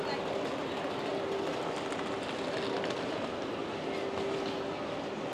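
Busy pedestrian street: background crowd voices over a steady mechanical hum.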